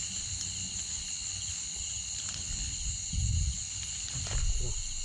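Steady chorus of crickets and other insects, a constant high-pitched trilling, with two short low thumps about three and a half and nearly four and a half seconds in.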